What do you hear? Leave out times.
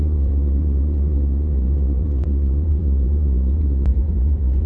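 Airbus A320-200 passenger-cabin noise in flight: a steady, low rumble of engines and rushing air.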